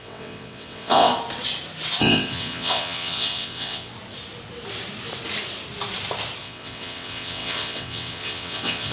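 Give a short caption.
Hands kneading nearly finished wheat-flour dough in a stainless steel bowl: irregular soft squishing and pressing.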